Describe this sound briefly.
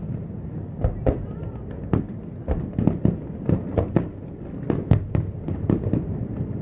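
A large fireworks display.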